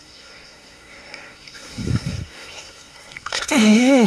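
Water splashing as a hand grabs a large dead snakehead in shallow water. Near the end comes a loud, drawn-out exclamation from a man, its pitch dropping at the end.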